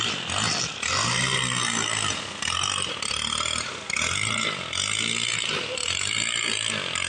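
Petrol brush cutter running and cutting grass. Its engine revs up and drops back repeatedly as the cutting head is swung through the grass.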